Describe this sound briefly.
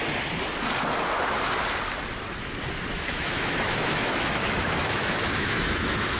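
Ocean surf: low waves breaking into foam and washing up the beach.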